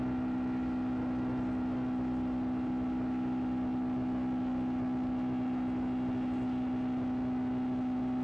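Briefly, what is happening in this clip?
Boeing 757-200's jet engines running at climb power, heard from inside the passenger cabin: a loud, steady drone with a strong low hum and a few higher steady tones above it.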